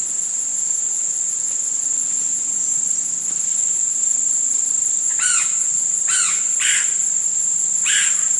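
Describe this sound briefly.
Steady, high-pitched insect drone.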